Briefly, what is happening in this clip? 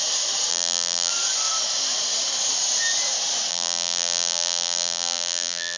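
Steady hiss of steam venting from a steam locomotive.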